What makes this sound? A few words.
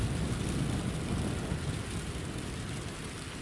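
wind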